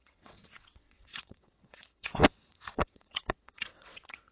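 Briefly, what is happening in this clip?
Close-miked eating: mouth sounds and chewing of fast food.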